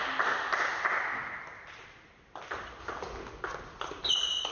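Table tennis rally: the ball clicking off the bats and the table, a few sharp hits a second. A brief high squeak comes about four seconds in.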